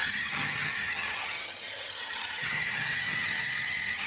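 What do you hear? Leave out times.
Bosch GSH 11E electric demolition hammer running, first hammering without a break into masonry and concrete.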